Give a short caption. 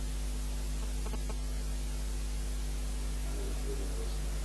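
Steady electrical mains hum with an even hiss of static underneath; nothing else stands out.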